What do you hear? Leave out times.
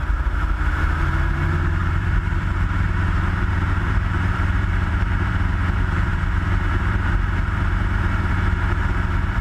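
Engine and propeller of a Minimax ultralight airplane running steadily in flight.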